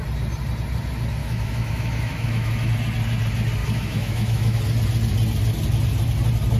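Classic Dodge Charger R/T's V8 running with a deep, steady rumble as the car rolls slowly past, growing louder about halfway through. It cuts off abruptly near the end.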